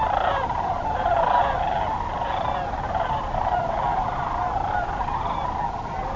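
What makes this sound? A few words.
sandhill crane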